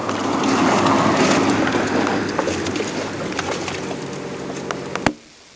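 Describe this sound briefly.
An engine running steadily on the work site.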